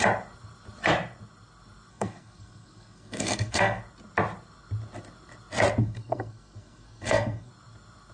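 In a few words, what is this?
knife chopping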